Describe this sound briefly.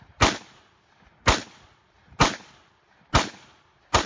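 Handgun fire at close range.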